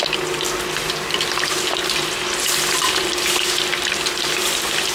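Raw potato slices frying in hot oil in a clay pot, just after going in: a steady sizzle full of small crackles and pops, stirred with a wire skimmer.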